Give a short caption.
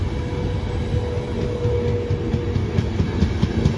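A train of Intercity passenger coaches rolling past on the track with a steady rumble, its wheels clicking over the rail joints.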